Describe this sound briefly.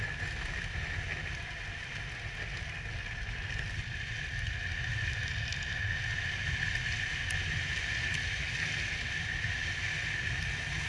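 Wind rumbling over a helmet-mounted camera on a drift trike rolling fast downhill, with the steady hiss of its wheels on the asphalt.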